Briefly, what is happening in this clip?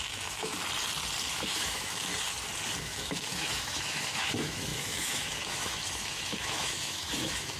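Snail meat frying in hot oil with onions in a pot, stirred with a wooden spatula.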